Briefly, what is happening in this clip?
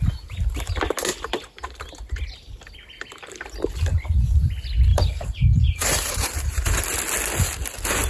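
Footsteps on dry gravelly ground and the knocks and clicks of cooking things being handled.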